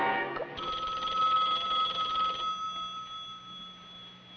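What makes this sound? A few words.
telephone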